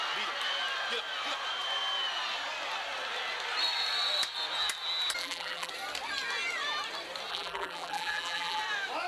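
Football spectators' many overlapping voices shouting and calling out, with no single voice standing out. About three and a half seconds in, a steady high whistle sounds for over a second, most likely the referee's whistle ending the play.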